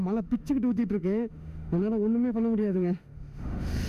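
A man's voice over the steady low drone of a Yamaha R15 motorcycle riding on a wet road, with wind on the microphone. A louder rush of wind noise comes in about three and a half seconds in.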